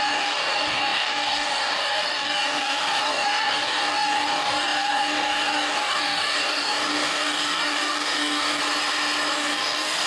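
The three turbofan engines of a McDonnell Douglas MD-11 running at taxi power: a steady whine with several held tones over a rushing hiss.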